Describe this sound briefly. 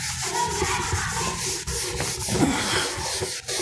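Rubbing, scratching hand strokes on a writing surface.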